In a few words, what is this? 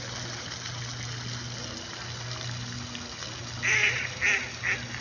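duck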